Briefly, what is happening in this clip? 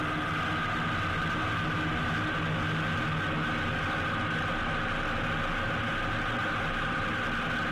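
Honda Gold Wing GL1800 motorcycle riding at a steady road speed: its flat-six engine running evenly under loud wind and road noise, picked up by a camera mounted low on the fairing. The pitch holds level, with no gear changes or revving.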